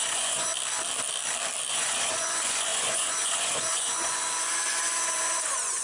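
KitchenAid electric hand mixer running steadily, its beaters whirring through cake batter; near the end the motor winds down and stops.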